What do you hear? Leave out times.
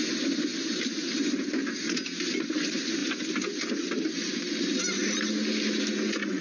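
Open safari vehicle creeping off-road through long grass, its engine running while grass and twigs brush and snap against the body in a stream of clicks.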